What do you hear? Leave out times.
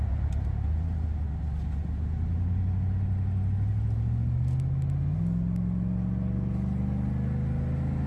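A vehicle's engine heard from inside the cabin, accelerating up to highway speed.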